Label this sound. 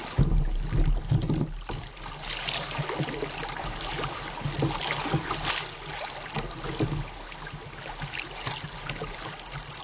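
river rapids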